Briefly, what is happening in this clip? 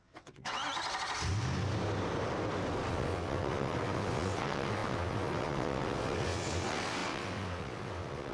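Nissan Titan's 5.6-litre V8 revving repeatedly under throttle over a loud rushing noise.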